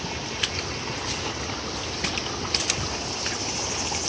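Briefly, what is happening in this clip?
Small shallow stream rushing and splashing over rocks, a steady babbling noise with scattered sharp splashes or clicks.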